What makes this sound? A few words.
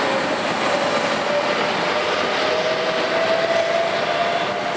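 tram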